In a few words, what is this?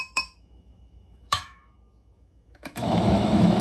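blender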